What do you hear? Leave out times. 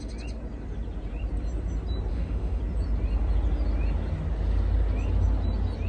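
Outdoor ambience at dawn.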